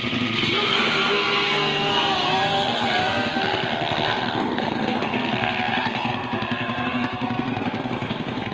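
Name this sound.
motorcycle engine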